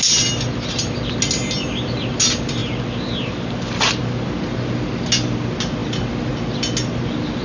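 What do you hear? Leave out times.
Steel wire rods of a Honda HRX217 mower's grass-bag frame clinking and tapping against each other as they are handled and fitted together. The sound comes as scattered sharp clicks.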